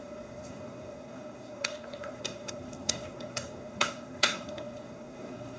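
Light, irregular clicks of small metal parts in a Smith & Wesson M&P pistol frame as the freshly installed Apex aluminum AEK trigger assembly is handled and worked by hand: about ten clicks, the last two loudest.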